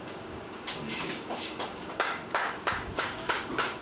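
A quick run of sharp taps or knocks, a few scattered ones at first, then about four a second from a little past halfway until near the end.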